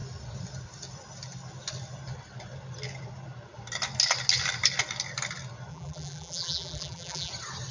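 Aerosol spray can being shaken, its mixing ball rattling in quick clicks for about two seconds midway, over a steady low hum.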